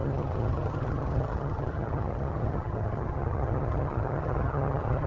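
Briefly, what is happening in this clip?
Jet airliner engine noise, a steady rush that grows slowly louder as the aircraft nears, with wind rumbling on the microphone.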